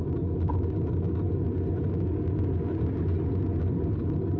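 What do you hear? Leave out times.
Steady low rumble of a bicycle rolling along an asphalt trail: tyre noise on the pavement and wind over the handlebar-mounted microphone.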